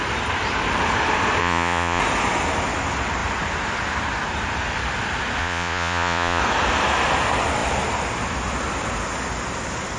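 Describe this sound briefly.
Road traffic noise: a steady low rumble.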